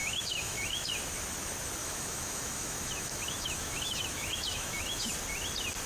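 A steady high insect drone, with a bird singing runs of short up-and-down chirps: a few notes at the start, then another run from about two and a half seconds in.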